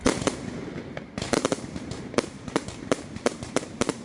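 Aerial fireworks going off in a quick, uneven run of sharp bangs and pops, about three a second, with a short lull about a second in.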